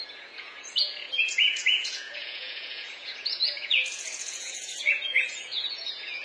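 Small birds chirping and calling, many short high chirps overlapping, with a brief fast trill about three and a half seconds in.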